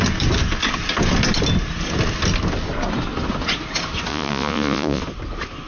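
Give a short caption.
Light aircraft gliding in without engine power and landing on a rough harvested field: a loud rush of wind and airframe rumble in the cockpit.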